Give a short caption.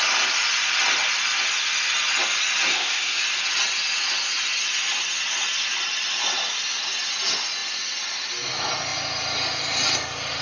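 ESAB Cutmaster 40 air plasma cutter cutting metal: the plasma arc and air jet make a loud, steady hiss.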